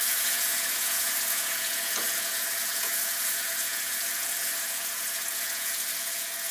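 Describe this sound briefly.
Chicken breast sizzling steadily in a frying pan of simmering, water-thinned barbecue sauce, over a faint steady hum.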